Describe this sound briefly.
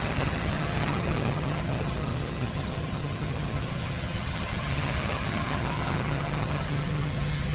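A procession of farm tractors, among them a large green Fendt and a red tractor, driving past one after another, their diesel engines running steadily and loudly.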